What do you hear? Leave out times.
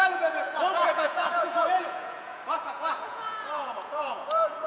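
Several men's voices talking and shouting over one another, with crowd chatter and some laughter.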